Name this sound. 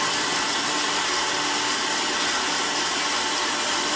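blender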